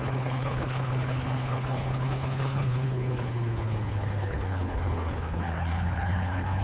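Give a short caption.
Open-wheel single-seater race car's engine running hard, heard from the car itself.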